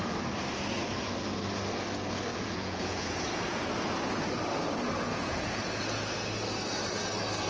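Steady mechanical hum with a constant hiss underneath.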